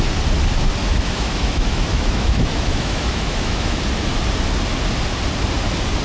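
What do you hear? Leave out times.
Steady rushing noise of churning white water, with wind rumbling on the microphone.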